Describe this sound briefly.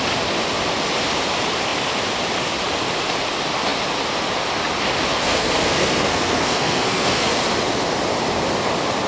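Small ocean waves breaking and washing up a sandy beach.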